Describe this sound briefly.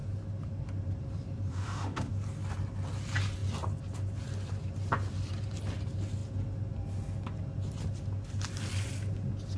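Hands handling a plastic CD jewel case and its paper booklet and inserts: scattered light plastic clicks and taps with short paper rustles and swishes, over a steady low hum.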